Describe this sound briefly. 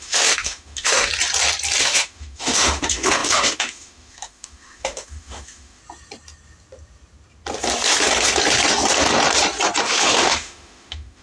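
Paper takeaway bags rustling and crinkling as they are handled and folded, in several irregular bursts with short pauses between, over a faint steady low hum.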